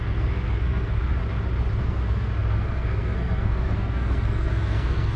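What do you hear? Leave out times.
1948 Ferguson TEA20's 1.9-litre four-cylinder petrol engine idling steadily.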